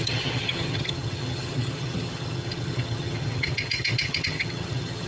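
A quick run of about seven light metallic clinks, packed into half a second about three and a half seconds in, as the emptied brass cartridge case is pulled from the collet of a kinetic bullet puller. A steady low hum runs underneath.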